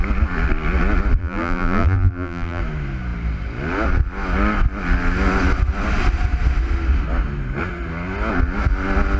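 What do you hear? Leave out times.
Motocross bike engine heard from on board at race pace, revving up and dropping back again and again as the rider opens and closes the throttle and changes gear.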